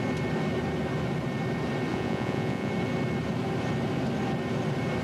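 John Deere 9600 combine running steadily while harvesting soybeans, heard from inside the cab. An even drone of engine and threshing machinery with a faint, high, steady whine over it.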